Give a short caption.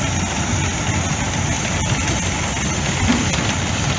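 Miniature steam locomotives double-heading a passenger train past, giving a steady noisy run of engine and wheel sound.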